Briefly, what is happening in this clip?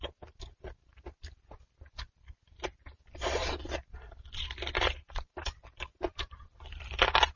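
Close-miked eating of braised beef bone marrow and the soft tendon on the bone.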